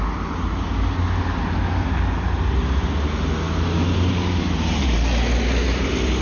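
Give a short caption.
Town street traffic: steady road noise from passing cars and other motor vehicles.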